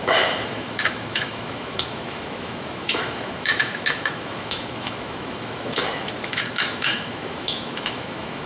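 Hex driver cranking down small 2 mm hex-head screws on an RC truck's differential case: scattered light clicks and ticks of the tool bit in the screw heads and the case shifting in the hand, coming irregularly, several in quick succession around three and a half seconds in and again around six and a half seconds in.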